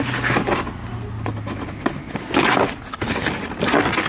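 Cardboard and paper rustling and scraping as items are handled and pulled out of a cardboard shipping box, in a few short bursts, the loudest about two and a half seconds in.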